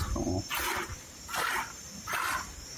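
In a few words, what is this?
hand milking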